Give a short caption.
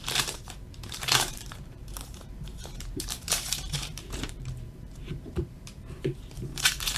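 Foil wrappers of Upper Deck Trilogy hockey card packs being torn open and crinkled by hand, in irregular rustling bursts.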